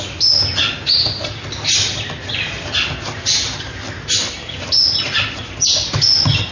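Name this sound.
bangles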